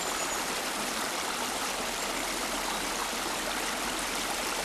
R. Principal, Portugal - Agroal fluvial beach soundscape
Small creek, water running, birds, nature soundscape. Recorded with a pair of DIY primo 172 capsules in a AB stereo configuration into a SD mixpre6.